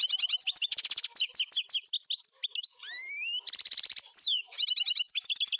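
Lovebird chattering loudly: rapid strings of sharp chirps and clicks, with a couple of rising whistles about midway and two dense bursts of chatter.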